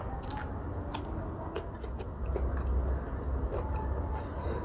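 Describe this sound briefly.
Close-up crunching and chewing of raw cucumber and carrot sticks with shrimp, steady mouth sounds broken by small sharp crunches and a few louder bites.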